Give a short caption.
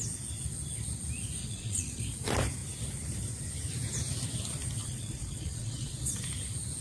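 Spotted doves.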